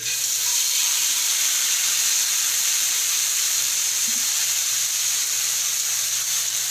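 Marinated chicken leg quarter sizzling in a little hot oil in a pan. It starts suddenly as the chicken is laid in and carries on as a steady, loud hiss.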